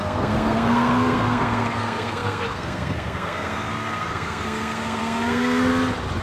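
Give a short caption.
Snowmobile engine running under way, its pitch rising and falling again and again as the throttle opens and eases.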